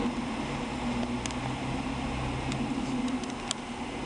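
Heavy refuse truck's diesel engine running with a steady low drone, and a few faint clicks over it.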